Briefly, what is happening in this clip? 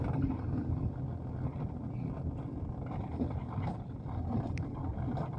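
Alpine coaster sled running down its metal rail: a steady low rumble from the wheels on the track, with occasional short clicks.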